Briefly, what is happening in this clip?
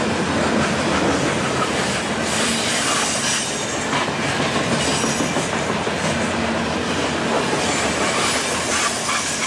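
Covered hopper cars of a long freight train rolling past close by on a curve: a steady rumble with the clatter of wheels over the rail joints, and brief high wheel squeal now and then.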